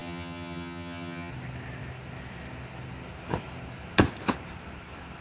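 A steady low hum in the background, then three thumps in the second half, the middle one the loudest: a boy flipping off a wooden deck and landing on gym mats.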